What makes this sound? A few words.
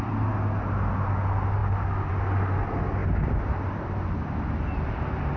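engine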